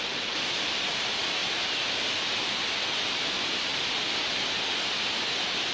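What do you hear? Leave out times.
A waterfall and the rocky mountain stream below it pouring and splashing, heard as one steady, even hiss of water that does not let up.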